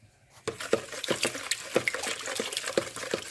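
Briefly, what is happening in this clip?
Raw chicken drumsticks handled in a bowl of liquid spice marinade: wet squelches and smacks as they are turned and rubbed by hand, and knocks against the bowl.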